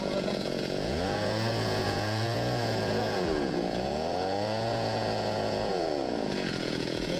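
Two-stroke chainsaw running through wood on a felled tree, its engine revving up and dropping back over and over as it cuts.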